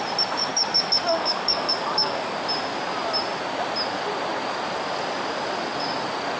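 Common kingfisher calling: a quick run of about a dozen high, thin piping notes, then slower single notes that grow fainter.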